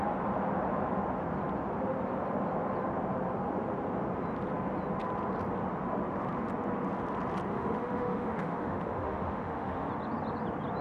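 Diesel locomotive running steadily as it approaches at a slow crawl, its engine hum carrying a few steady tones.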